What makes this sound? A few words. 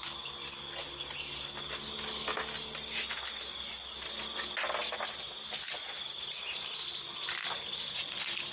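insects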